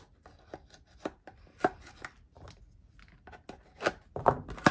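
Hands handling and prying open a small cardboard knife box: scattered light clicks, taps and scrapes of cardboard, coming thicker and quicker near the end.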